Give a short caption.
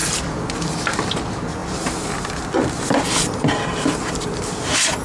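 Glossy magazines being handled and stood upright on a bookshelf: irregular paper rustles and slides with light knocks of the magazines against each other and the shelf.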